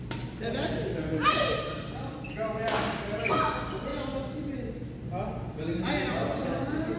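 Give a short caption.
Badminton rackets hitting a shuttlecock in a doubles rally, with sharp hits at irregular intervals, echoing in a large gym hall. Players' voices talk and call throughout.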